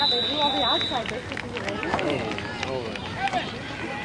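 A referee's whistle blown once, one steady shrill tone lasting over a second and stopping about a second in, blowing the play dead after a tackle. Spectators chat and laugh close by throughout.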